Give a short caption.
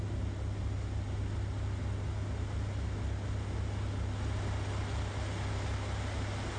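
A boat's engine running with a steady low drone under a loud, even hiss.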